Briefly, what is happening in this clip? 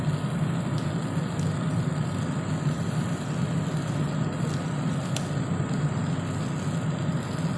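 Chicken sizzling on a wire grill over charcoal, with a few faint crackles, against a steady low hum.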